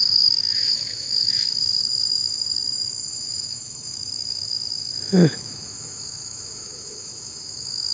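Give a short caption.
Night insects, such as crickets, trilling steadily in a high, even chorus.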